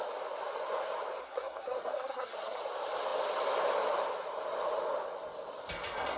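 A steady rushing noise that swells and fades slowly. A low rumble comes in near the end.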